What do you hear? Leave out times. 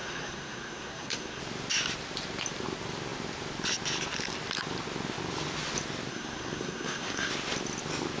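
Domestic cat purring steadily close to the microphone.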